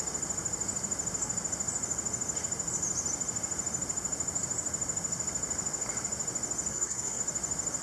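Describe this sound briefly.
A cricket's high-pitched trill, a steady run of fast, evenly spaced pulses with no pauses.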